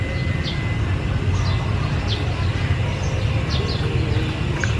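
Small birds chirping now and then, short thin high calls that drop in pitch, over a steady low outdoor rumble.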